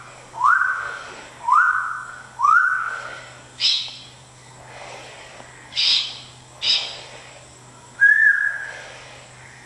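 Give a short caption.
Timneh African grey parrot whistling.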